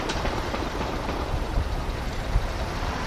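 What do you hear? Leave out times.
A car driving by on the street.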